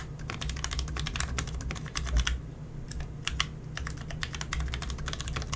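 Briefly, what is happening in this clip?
Fast, continuous typing on a Logitech G513 mechanical keyboard with lubed Romer-G tactile switches and three layers of foam inside the case, a mod meant to make it less noisy. Keystrokes run densely, thinning briefly a couple of times.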